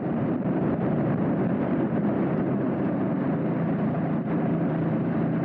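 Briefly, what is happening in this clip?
Honda CB400SS single-cylinder engine running at a steady, easy cruise, mixed with a constant rush of wind and road noise from the moving bike.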